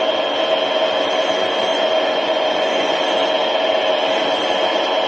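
Small bench-top mini lathe running steadily with a motor whine while a hand file is worked against the spinning steel recoil spring guide rod, turning it down to fit. A high hiss comes and goes about every second and a half.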